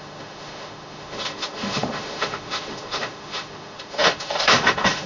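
Handling of a leather bag: rustling and scattered clicks as its flap is opened and a hand goes in, with a couple of sharper knocks about three-quarters of the way through.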